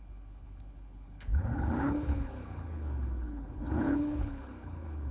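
BMW X5 50i twin-turbo V8, heard at its quad exhaust tips in Sport mode, being blipped: a low steady rumble, then a sudden sharp rev about one and a half seconds in and a second rev about two seconds later, each rising and falling in pitch.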